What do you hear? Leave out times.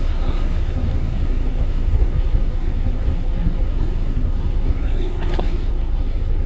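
Steady low rumble of a car heard from inside its cabin, with a few short knocks and clicks.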